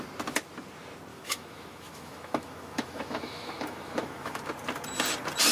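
Clicks and knocks of a plastic mud flap being handled and held against the wheel arch. Near the end a DeWalt 20V cordless impact driver briefly runs, driving a screw through the flap into the arch, and this is the loudest sound.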